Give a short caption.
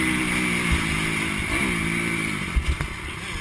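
Dirt bike engine revving up and down over and over as it is ridden around a motocross track, heard close from a helmet-mounted camera, with scattered knocks.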